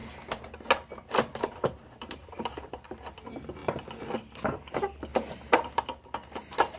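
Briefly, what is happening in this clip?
Irregular small clicks and knocks from a BenQ W1070 projector lamp module, its metal cage and wire handle rattling against the plastic lamp bay as it is worked down and slid into place.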